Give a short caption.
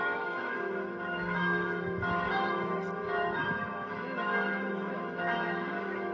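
Several church bells of St Peter and St Paul's bell tower ringing together, strokes following one another in quick succession and each ringing on into the next.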